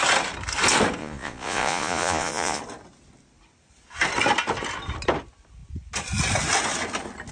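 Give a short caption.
Broken terracotta roof tiles clattering and clinking as a shovel scrapes them off a trailer bed and they are tipped into a wheelbarrow.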